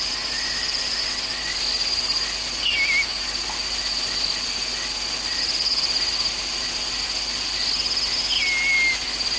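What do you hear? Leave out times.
Night insect chorus: a steady, high, shrill trilling of crickets.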